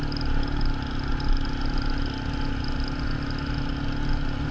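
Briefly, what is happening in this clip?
Sport quad (ATV) engine running along a dirt trail at a fairly steady pitch.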